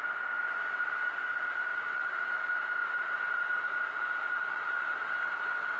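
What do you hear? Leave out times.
Jet engines of a Boeing 737-800 (CFM56-7B turbofans) running at raised power, a steady high fan whine over a rushing jet noise, blowing snow off the ground behind the aircraft.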